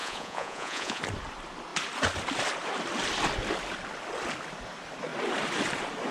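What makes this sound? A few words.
wading footsteps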